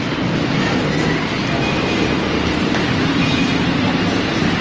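Steady vehicle noise: a continuous low drone with no separate events.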